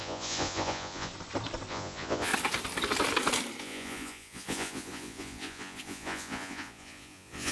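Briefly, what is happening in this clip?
Mountain bike descending a dry, loose dirt trail: tyres crunching and skidding over dirt and rocks, with a steady run of knocks and rattles from the bike.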